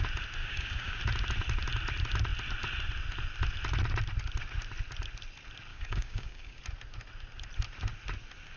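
Bicycle riding downhill over bumpy grass: dense rattling and clicking from the bike and tyres over the rough ground, over a constant low rumble.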